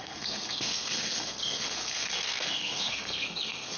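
A songbird giving a quick run of short down-slurred whistled notes in the second half, over irregular rustling and crackling.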